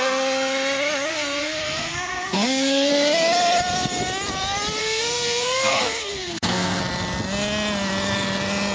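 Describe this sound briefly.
Radio-controlled monster truck's motor running hard as the truck is driven over dirt, its pitch gliding up and down with the throttle and holding steady in between, with a few sudden jumps in pitch.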